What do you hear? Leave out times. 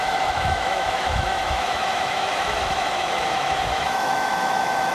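Steady rushing whine of an electric blower fan fitted on the chimney of a 5-inch-gauge live-steam model class 01 locomotive, drawing the fire while the engine stands raising steam.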